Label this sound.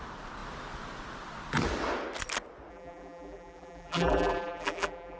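rifle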